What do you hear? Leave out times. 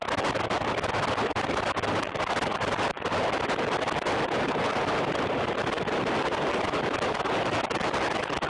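Heavy wind noise on a motorcycle-mounted camera's microphone at road speed, mixed with the motorcycle engine running. The noise is loud and steady with frequent brief dips.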